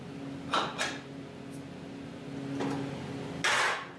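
Metal clanks and knocks from handling parts on a cast-iron table saw, with a steady low hum underneath. Two lighter knocks come about a second in, another near three seconds, and the loudest clank comes near the end.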